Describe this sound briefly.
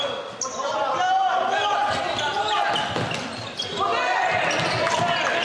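Floorball play in an echoing sports hall: players shouting and calling to each other, with frequent sharp clacks of sticks hitting the plastic ball and the floor.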